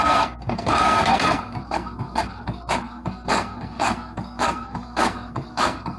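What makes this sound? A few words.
printer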